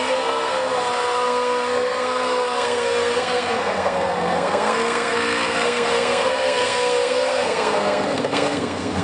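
Drag-racing sport bike's engine held at high revs during a burnout, spinning the rear tyre. The revs dip briefly about halfway through, rise again, and drop away near the end.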